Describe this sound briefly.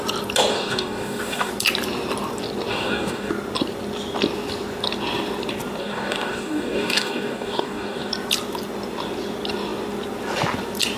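A person chewing and biting a mouthful of country fried steak and broccoli close to the microphone, with scattered sharp mouth and fork clicks. A steady low hum runs underneath.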